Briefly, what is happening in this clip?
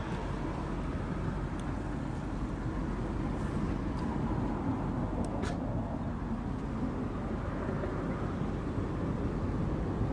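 2005 BMW 745Li's V8 running, heard as a steady, even rushing noise with no rise or fall in pitch.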